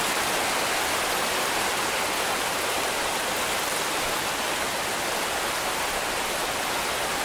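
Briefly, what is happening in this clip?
Waterfall: a steady, unbroken rush of falling water that does not change.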